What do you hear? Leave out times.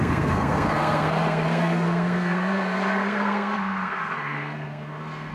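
Mitsubishi Colt CZT's 1.5-litre turbocharged four-cylinder engine pulling hard, its note climbing steadily with revs.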